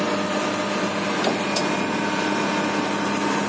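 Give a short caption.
Komatsu PC300-8 hydraulic excavator's six-cylinder diesel engine running steadily at working speed, with scattered short knocks and clanks from the tracks and bucket as it works the mud.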